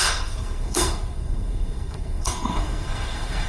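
Three sharp clicks from a 1981 Suzuki GS450L's handlebar switches, unevenly spaced, as the lights are switched on and off to check them.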